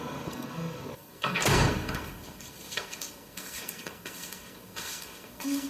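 A low car-interior hum fades out, then a door shuts with a single loud bang about one and a half seconds in, followed by faint scattered taps.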